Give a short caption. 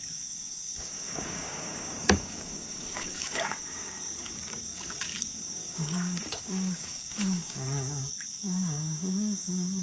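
A steady high chirring of insects runs throughout. Over it come light knocks and rubbing from the kayak and fishing gear.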